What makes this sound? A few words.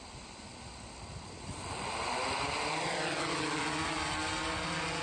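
drone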